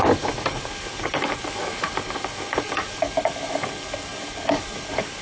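Light handling of a power cord and a plastic multiport USB charging station as its plug is pushed into the charger's side input socket: a scatter of small clicks and rustles, with one sharper click near the end as the plug goes home.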